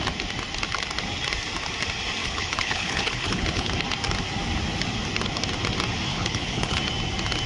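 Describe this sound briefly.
Street noise of traffic on a rain-soaked road, a steady hiss with many scattered crackling clicks, typical of rain falling.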